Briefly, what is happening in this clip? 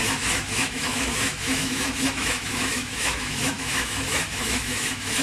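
Rotary die cutting machine running while it die-cuts double-sided tape. It makes a fast, even, repetitive clatter that holds steady throughout.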